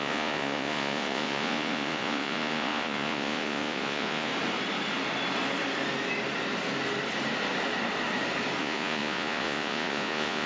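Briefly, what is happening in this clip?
Long freight train of covered steel-coil wagons rolling past at speed: a steady, loud rumble of wheels on rail.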